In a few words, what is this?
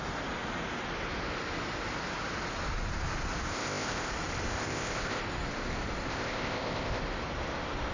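wind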